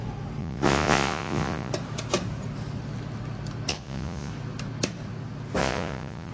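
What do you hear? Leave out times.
Scattered clicks and knocks of a multi-pin industrial power plug and its connectors being handled and fitted to their sockets.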